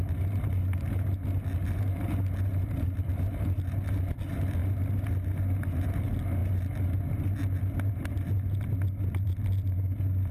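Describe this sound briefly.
Loud, steady low rumble of wind and road vibration picked up by a seat-post-mounted GoPro Hero 2 in its housing as the bicycle rolls along pavement.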